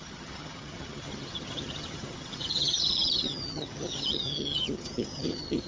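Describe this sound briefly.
Snowy owls calling at the nest.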